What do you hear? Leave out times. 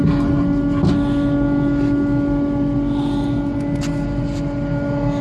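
A workshop machine running with a steady, even hum.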